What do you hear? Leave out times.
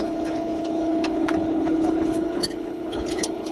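A steady mechanical hum at one pitch, with many short clicks and knocks of tools and metal parts being handled.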